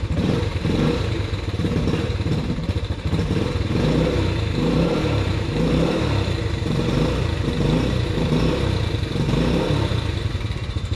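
Yamaha Raptor 80 ATV's small single-cylinder four-stroke engine, freshly started, being revved up and down by the throttle for several seconds, then settling back to an even idle near the end.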